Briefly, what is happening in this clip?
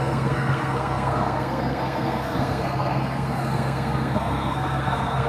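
Steady low mechanical drone of machinery running, unchanging throughout, with a constant hum under a broad noisy haze.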